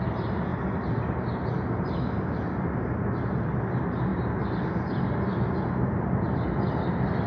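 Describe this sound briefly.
Steady outdoor rumble and hiss by the water.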